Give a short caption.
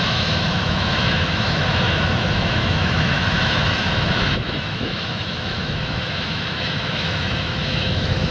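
Claas Lexion 770 combine harvester cutting wheat at close range: its engine and threshing machinery running steadily under load.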